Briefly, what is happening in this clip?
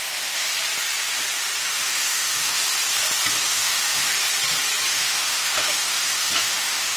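Minced meat sizzling as it browns in oil in a hot frying pan.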